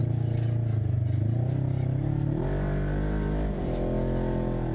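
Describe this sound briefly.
Polaris RZR side-by-side's engine running under way, its revs rising and falling again and again.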